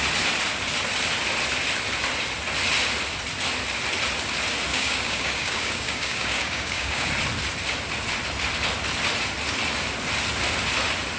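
Heavy rain pouring down steadily in a windstorm, an even hiss of rain with wind rumbling and gusting underneath.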